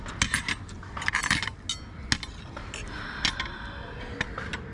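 Metal forks and a spoon clinking and scraping against a ceramic plate during a meal: a string of sharp, irregular clinks.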